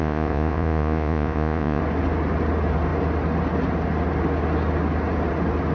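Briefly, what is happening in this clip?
Jet airliner cabin noise in cruise: the steady low drone of the turbofan engines and the airflow past the fuselage, heard inside the cabin at a window seat.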